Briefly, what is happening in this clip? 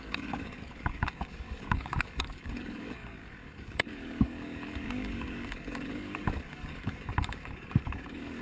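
A small off-road vehicle engine revving up and down again and again, with frequent knocks and rattles.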